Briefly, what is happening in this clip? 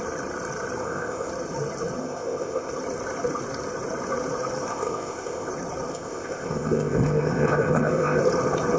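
Scuba diving heard through an underwater camera: a steady watery hiss and rumble.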